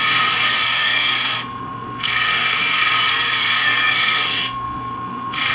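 Gouge cutting the edge of a spinning wooden plate blank on a lathe, cleaning up bandsaw marks on the rim. The cut comes in three passes of a couple of seconds each, with short breaks between. A steady high whine runs underneath.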